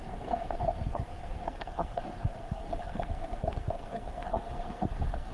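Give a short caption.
Muffled underwater ambience picked up by a submerged camera: a steady dull hum and low rumble, with frequent small clicks and knocks throughout.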